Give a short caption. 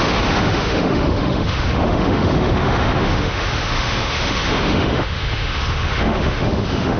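Wind buffeting the microphone of a skier's camera during a downhill run, mixed with the hiss of skis on hard-packed snow.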